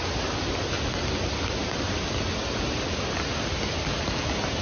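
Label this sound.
stream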